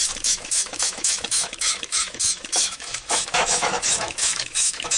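A stiff brush scrubbing the wet back of a steel drum brake backing plate fresh out of rust remover: quick, uneven scraping strokes, several a second, as loosened rust and paint residue comes off.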